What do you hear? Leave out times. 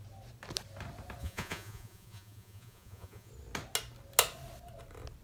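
A Casablanca Four Seasons III ceiling fan running in reverse with a low, steady motor hum or buzz. Over it come a dozen or so sharp clicks and taps of handling close to the microphone.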